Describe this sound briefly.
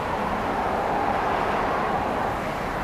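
City street traffic noise.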